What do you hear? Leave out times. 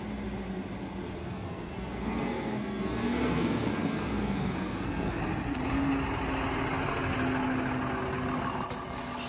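Lodal EVO garbage truck's diesel engine revving up and falling back several times as the truck drives up and slows.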